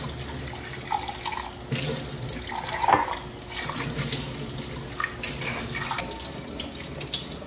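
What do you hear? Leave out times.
Water running from a tap into a sink.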